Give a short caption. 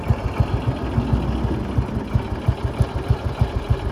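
1957 Ariel NH350's single-cylinder four-stroke engine idling with even, closely spaced exhaust beats.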